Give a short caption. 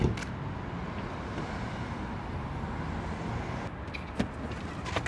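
Clicks and knocks of gear being handled in a car boot: fly-rod tubes and plastic tackle boxes being moved.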